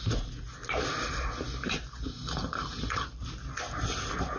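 A person chewing a mouthful of pizza close to the microphone: faint soft mouth sounds with a few short, sharp clicks about a second apart.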